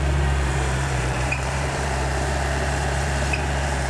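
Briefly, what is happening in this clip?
Skid steer engine running steadily under load while the machine works with a grapple root rake, with scattered sharp cracks and snaps of brush and branches being pushed and gripped.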